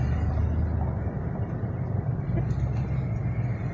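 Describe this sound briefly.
Car engine heard from inside the cabin, running at low speed.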